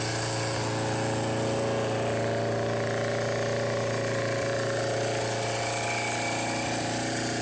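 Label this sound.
motorcycle engine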